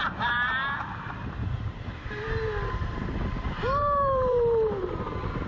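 Two riders laughing in a swinging slingshot ride capsule, then one long falling vocal cry about four seconds in. A steady low rumble of wind on the microphone runs underneath.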